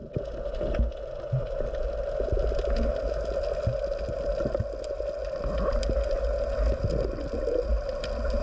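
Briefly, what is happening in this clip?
Underwater sound picked up by a camera in its housing: a steady hum and low water rumble, with scattered sharp clicks and crackles throughout.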